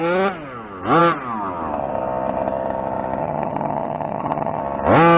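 The two-stroke engine of a 1/5-scale gas RC truck under throttle. It blips up and back down about a second in, runs at a steady speed for a few seconds, then revs up sharply again near the end, the loudest moment.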